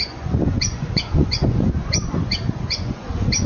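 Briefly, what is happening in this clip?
Pheasant calls.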